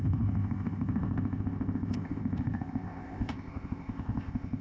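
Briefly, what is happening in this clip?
Onboard riding noise from an electric pit bike: wind buffeting the bike-mounted microphone, with a Suzuki LTZ 400 quad's engine running alongside.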